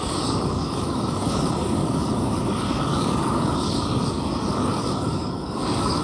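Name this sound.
propane torch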